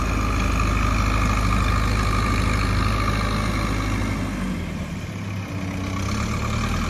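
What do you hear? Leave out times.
Backhoe loader's diesel engine working under load. Its revs swell and drop back again and again.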